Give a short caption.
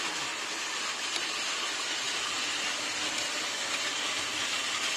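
Battery-powered Plarail toy trains running on blue plastic track: a steady whir of small motors and gears with faint clicking of wheels over the track joints, swelling briefly as a train passes close by.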